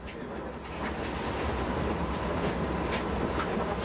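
City bus interior: the engine runs with a low, steady rumble under rattles and a few sharp clicks from the body, fading in over the first second.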